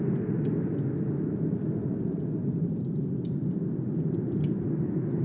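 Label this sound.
wind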